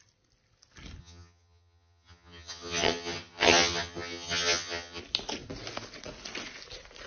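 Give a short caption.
Hands squishing, squeezing and kneading a large mass of glossy slime: irregular wet crackling and popping in busy stretches, with a couple of quieter pauses between handfuls.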